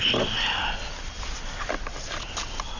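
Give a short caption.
Scattered knocks, clicks and rustles from a red drum being handled on a plastic kayak with a lip gripper, landing net and plastic measuring board, over a steady low wind rumble on the microphone.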